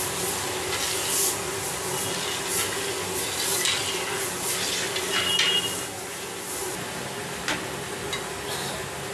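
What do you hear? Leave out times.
Steady roar of a gas burner under a large iron kadai of sugar syrup, with a low hum beneath. A long metal spatula scrapes and clinks against the pan as the syrup is stirred.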